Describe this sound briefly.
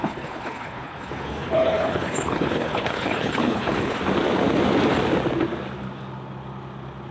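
Mercedes Sprinter 4x4 van's engine running while its mud-terrain tyres churn through wet mud and gravel in three loud surges, the van struggling for grip and close to getting stuck.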